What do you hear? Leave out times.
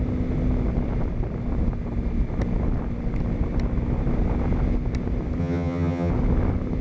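Wind buffeting a helmet-mounted camera's microphone while riding a Kawasaki Ninja 250, with the bike's parallel-twin engine holding a steady hum at an unchanging cruising pitch.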